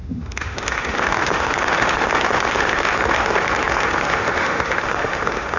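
Audience applauding in a theater: a dense round of clapping that swells up about half a second in and dies away near the end.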